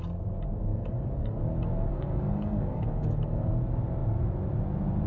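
Volvo B6 2.0-litre four-cylinder engine under full-throttle acceleration from a standstill, heard inside the cabin, revs climbing as the car gathers speed.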